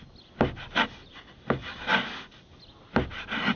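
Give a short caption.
Dough being worked by hand on a floured wooden board.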